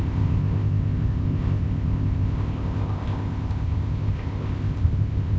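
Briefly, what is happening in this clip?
Steady low rumble of a car driving, heard from inside the cabin: engine and tyre noise on a wet road.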